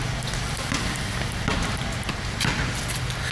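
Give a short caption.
A basketball bouncing on a concrete court.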